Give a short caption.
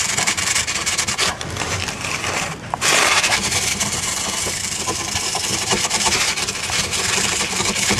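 Paper scrubbing old thermal paste off the metal lid of an Intel Core 2 Duo processor: a continuous dry, scratchy rubbing.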